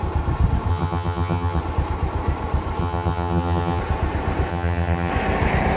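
A vehicle engine idling close by with a steady, fast low throb. A rush of higher noise builds near the end.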